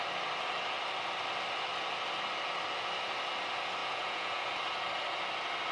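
Drill press running steadily, its bit drilling a pin hole through a steel knife tang into the wooden handle scale beneath it.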